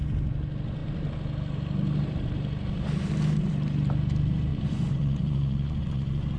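Small outboard motor running steadily under way, driving an open boat across a river, with a brief hiss about halfway through.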